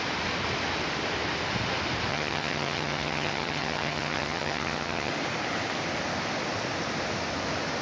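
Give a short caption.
Steady rush of a tall waterfall pouring onto rocks and into the stream below.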